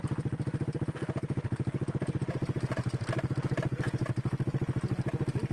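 Motorcycle engine running steadily at low speed, close up, its exhaust pulses coming fast and even, with a few brief rattles as the bike rides a rough dirt track.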